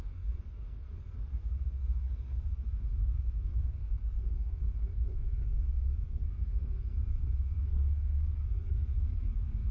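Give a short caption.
Heavy wind and road rumble on a camera moving at speed behind a racing motorcycle.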